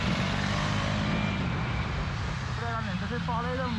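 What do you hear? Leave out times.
Motorcycle running steadily through city traffic, heard from the rider's seat with a constant low rumble of engine and wind on the microphone. Other vehicles pass close by.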